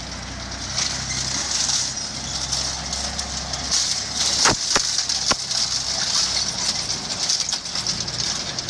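A vehicle engine runs with a steady low hum under a hiss of outdoor noise. Three sharp cracks come a little past the middle, within about a second.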